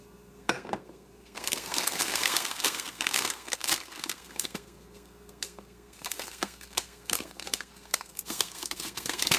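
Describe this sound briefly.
Glass storage jars with bamboo lids clink and knock as they are handled on a tiled counter, and a plastic tea bag crinkles and rustles.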